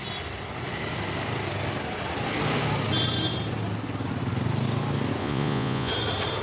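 Street noise dominated by a motor engine running steadily, with two short high-pitched tones, one about three seconds in and one near the end.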